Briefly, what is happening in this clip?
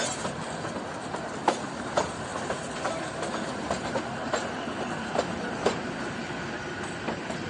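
Kalka–Shimla narrow-gauge toy train running, its wheels clicking over rail joints.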